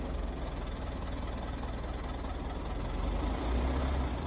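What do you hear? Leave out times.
Caterpillar 950C wheel loader's diesel engine running with a deep rumble, its loudness swelling and easing several times.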